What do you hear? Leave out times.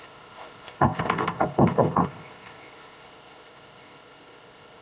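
Knocking on a wooden front door.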